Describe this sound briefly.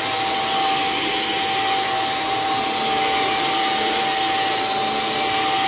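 Cordless stick vacuum running steadily over carpet: a constant motor whine over the rush of air and brush roll.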